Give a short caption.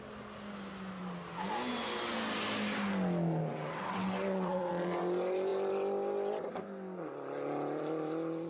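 Mini Cooper S race car's four-cylinder engine at full throttle. The revs climb in each gear and drop sharply at quick upshifts several times, with the engine fading and returning as the car passes on the climb.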